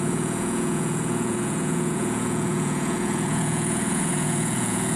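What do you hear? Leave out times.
Standing FS E656 'Caimano' electric locomotive with its on-board machinery running.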